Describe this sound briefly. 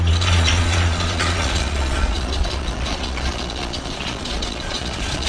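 Centurion D5 Smart sliding gate motor driving a 6 m steel-frame gate along its track: a continuous mechanical rattle of gear rack and rolling wheels, full of small clicks.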